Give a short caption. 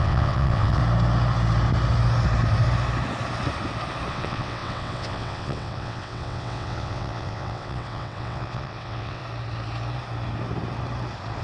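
Tractor diesel engine running steadily under load while pulling a rotary tiller through dry corn stalks.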